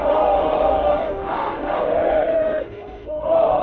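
A crowd of football supporters chanting together in unison, loud, in sung phrases, with a short pause about three seconds in before the chant starts up again.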